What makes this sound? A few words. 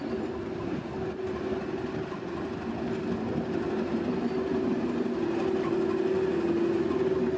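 diesel locomotive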